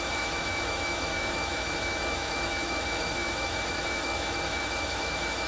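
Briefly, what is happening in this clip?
Cyclus2 ergometer with the mounted road bike's drivetrain turning: a steady whirring hum with a thin, high, constant whine.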